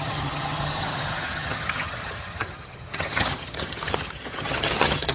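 Mountain bike rolling down a rock face and past, its tyres crunching and clicking irregularly over rock and gravel, loudest in the last few seconds.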